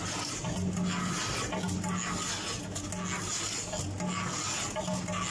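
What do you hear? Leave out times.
MQR10 rotary die-cutting machine running while die-cutting copper tape: a steady mechanical clatter of rapid clicks over a continuous high whine.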